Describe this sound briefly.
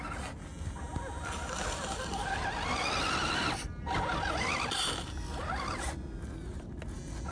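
Radio-controlled Axial SCX10 crawler's small electric motor and gears whining as it pushes snow with its plow, the whine rising and falling in pitch with the throttle and stopping and starting often. A few sharp clicks come through.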